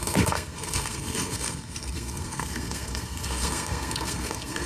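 Footsteps and rustling in dry leaves, twigs and brush, with one sharp crack about a third of a second in and a few lighter clicks after.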